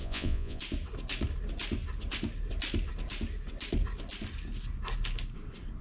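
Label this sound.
jump rope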